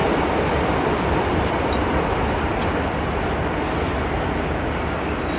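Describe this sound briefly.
Class 66 diesel-electric locomotive's two-stroke V12 engine running as it hauls a freight train of wagons slowly over pointwork, with the steady rumble of wheels on rail.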